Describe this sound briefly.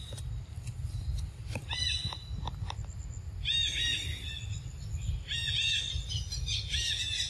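Birds calling in the forest canopy.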